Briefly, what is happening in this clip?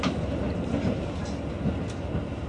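Interior running noise of a Limited Express Nanki diesel railcar, heard from inside the passenger cabin.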